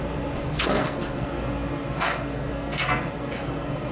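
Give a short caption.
Monarch 10EE lathe being started: a few clicks and a sharp clunk of its controls.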